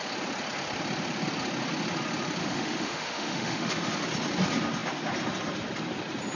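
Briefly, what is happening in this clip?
Diesel engines of a DSNY street sweeper and garbage truck running steadily while the sweeper tips its hopper into the truck.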